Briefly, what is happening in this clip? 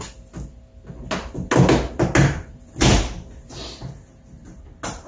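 Hood of a Kawasaki Mule Pro DX utility vehicle being set in place and pressed down into its clips.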